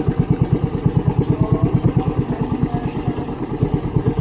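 Small boat's engine running steadily at low speed with a rapid, even throb.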